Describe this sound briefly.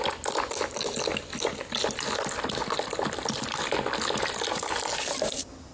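Kitchen food-preparation sounds.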